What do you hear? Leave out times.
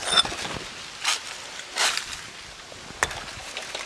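Footsteps through forest undergrowth, irregular steps with rustling of leaf litter.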